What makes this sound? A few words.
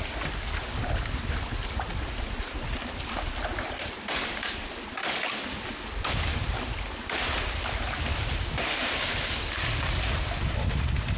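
bamboo chopping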